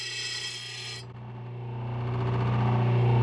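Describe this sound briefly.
Oregon bench blade grinder, a 1/3-horsepower motor spinning a grinding wheel, grinding the steel edge of a lawn mower blade with a harsh hissing grind.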